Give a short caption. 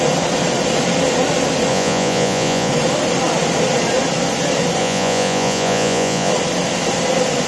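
Horizontal band sawmill running, its electric motor and belt-driven band blade making a loud, steady mechanical whir.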